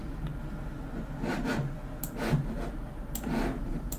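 A few faint, sharp computer mouse clicks, spaced a second or so apart, over a low steady room hum.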